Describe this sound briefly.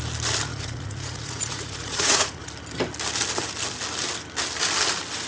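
Clear plastic packaging bag crinkling and rustling as it is handled and opened, with a few sharp crackles.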